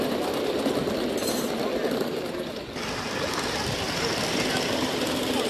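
Background chatter of onlookers mixed with the rapid rattling run of a gauge 1 live-steam train along its track. The sound changes abruptly about two and a half seconds in.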